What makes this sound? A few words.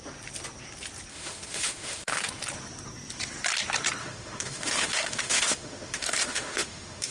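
rooster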